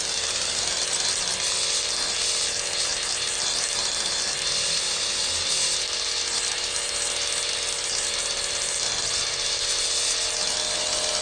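Gas welding torch flame hissing steadily while a filler rod is melted into a hole in a motorcycle engine case, sealing the leak around the gearshift shaft.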